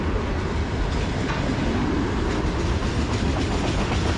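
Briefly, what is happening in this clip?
Freight cars of a long manifest train rolling steadily past, their wheels clicking over the rail joints with a continuous rumble.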